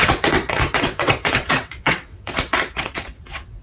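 A deck of tarot cards being shuffled in the hands: a rapid run of papery card flicks, about seven a second, that slows and thins out about halfway, then one sharp snap as a card is laid down on the table at the end.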